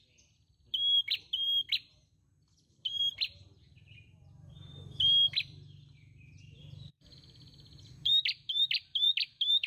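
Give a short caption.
A caged rufous-headed tailorbird ('prenjak') calling with loud, sharp, repeated notes.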